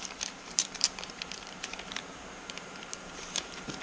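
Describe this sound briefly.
Plastic bags crinkling and rustling as hands rummage through a cardboard box of bagged engine parts.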